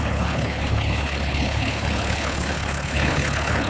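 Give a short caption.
Mahindra 585 XP Plus tractor's four-cylinder diesel engine running steadily as the tractor drives.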